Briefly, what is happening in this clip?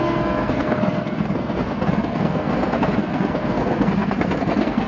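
YDM4 metre-gauge diesel locomotive sounding a multi-tone horn as it comes up.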